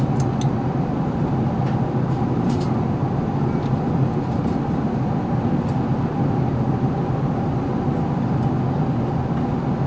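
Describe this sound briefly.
Airbus A380 cabin noise at cruise altitude, heard inside the passenger cabin: an even, steady rush of engines and airflow with a faint steady hum over it.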